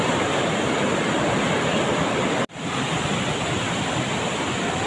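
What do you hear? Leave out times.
River water rushing over rocks.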